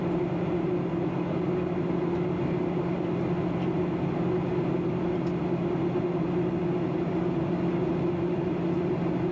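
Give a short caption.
Steady cabin drone of a Boeing 737-800 in flight: engine and airflow noise with a constant low hum.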